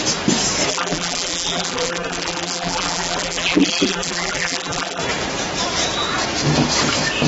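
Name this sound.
marker pen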